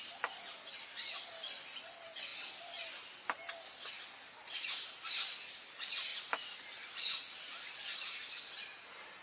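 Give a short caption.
Red-whiskered bulbul calls and chattering notes over a steady high-pitched whine.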